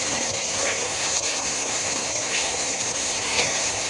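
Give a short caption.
Chicken breast pieces sizzling steadily in hot oil in a sauté pan.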